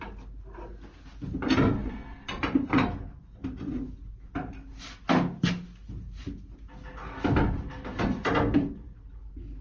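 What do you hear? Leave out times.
Irregular metal knocks, clunks and scrapes from an anode rod being bent and worked at the top of a water heater.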